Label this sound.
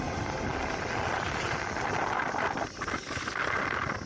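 vehicle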